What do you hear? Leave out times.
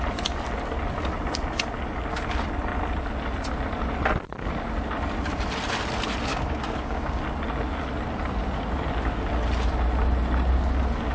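A fresh batch of chicken wings deep-frying in hot oil in a cast iron pot: a steady bubbling sizzle with scattered sharp crackles and pops, over a steady low rumble.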